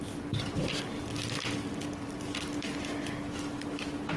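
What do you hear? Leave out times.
Hands rolling a sticky dough ball through coarsely ground peanuts in a plastic bowl: faint, scattered rustling and crunching of the peanut pieces, with a faint steady hum beneath.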